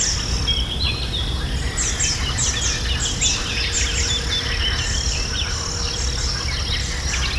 Chindrieux, France - Forêt foisonnante
La vie foisonnante de la forêt de Chautagne, oiseaux, grenouilles, insectes le matin.